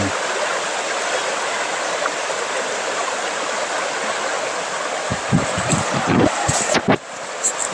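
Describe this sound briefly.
Rain-swollen creek rushing steadily over rocks, its water high and fast after a day of rain.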